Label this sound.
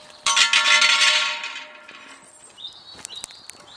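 fire pit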